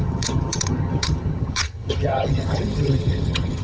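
Several short, sharp clicks and taps as fingers work at the opening of an energy drink container, the loudest click about two seconds in.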